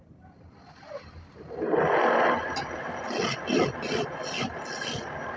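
A hand-held turning chisel cutting into a square wooden blank spinning on a lathe. A rough scraping noise starts about one and a half seconds in, loudest at first, then carries on unevenly.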